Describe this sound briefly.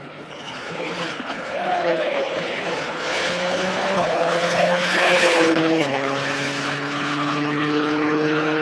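Rally cars at full throttle on a tarmac stage.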